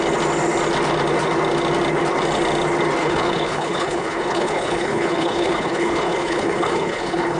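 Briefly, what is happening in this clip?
Drill press running steadily with a constant motor hum while drilling pin holes through G10 knife handle scales.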